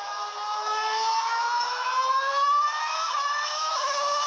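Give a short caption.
Ferrari F138 Formula One car's 2.4-litre V8 at high revs.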